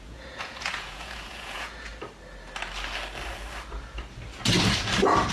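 Pair of wire-toothed hand carders brushing wool fibre from one card to the other: soft scratchy strokes about a second apart, growing louder near the end. A brief, loud pitched sound, like a short cry or bark, comes with the last strokes.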